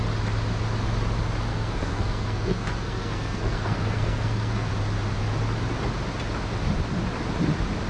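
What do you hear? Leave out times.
A Mitsubishi Pajero Sport's common-rail diesel engine drones steadily at low pitch under an even rushing noise.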